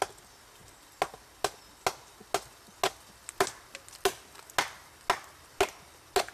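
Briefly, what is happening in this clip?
Wooden baton hammering on the spine of a small fixed-blade knife (Heidi Production Knife No.1) to drive it through a piece of wood on a chopping stump.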